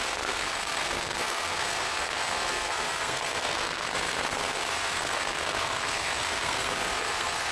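Steady, even hiss of a flowing river, with no separate splashes or knocks.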